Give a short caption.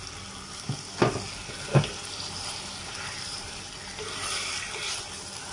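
Raw chicken pieces sizzling as they fry in hot oil in a clay handi, being stirred with a wooden spoon.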